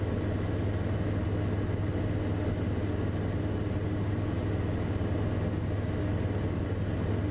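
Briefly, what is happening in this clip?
Steady drone of a Tecnam P92 Echo Super's Rotax 912 engine and propeller in level cruise, heard inside the cockpit: a strong, unchanging low hum with a constant higher tone over it.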